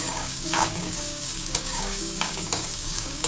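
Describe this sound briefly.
Chopped ginger sizzling in sesame oil in a metal kadai while a steel spoon stirs it, scraping and clicking against the pan.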